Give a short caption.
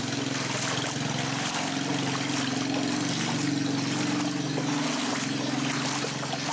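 Water splashing and sloshing as someone wades through shallow floodwater, over a steady low motor hum.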